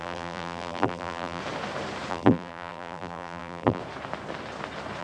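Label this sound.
taps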